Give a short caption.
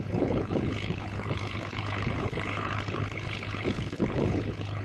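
Farmall tractor engine running steadily under load while pulling a disc harrow, a low even drone.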